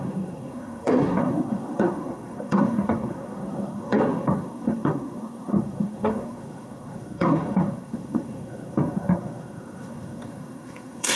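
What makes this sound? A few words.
metal tapping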